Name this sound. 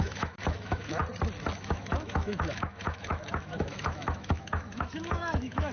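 knife chopping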